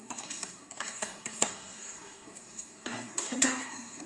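Sliced button mushrooms tipped from a bowl into a nonstick pan of melted butter and pushed around with a wooden spatula: a series of light clicks and taps against the pan, with a quick cluster of taps about three seconds in.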